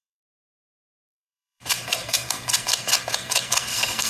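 Rapid light tapping, about ten sharp clicks at roughly five a second, starting abruptly about two seconds in: a foam sponge brush being dabbed onto a small ink pad to load it with ink.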